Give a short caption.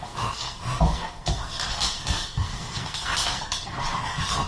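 A bullmastiff and an English bulldog play-fighting: dog vocal noises among frequent irregular clicks and scuffles of their feet on a laminate floor.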